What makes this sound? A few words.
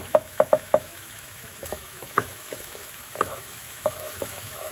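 stirring in wok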